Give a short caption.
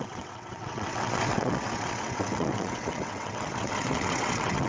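Diesel engine of a 1998 Freightliner truck tractor idling steadily.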